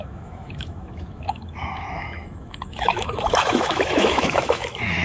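Tarpon thrashing and splashing at the surface while held by the jaw at the boat's side for release. The water sloshes quietly at first, then a loud burst of splashing about three seconds in lasts around two seconds.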